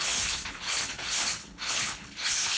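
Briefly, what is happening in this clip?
A rotary chimney brush on flexible rods, driven by a cordless drill, scraping and rattling against the soot-lined walls of a metal stovepipe. A few faint clicks come first.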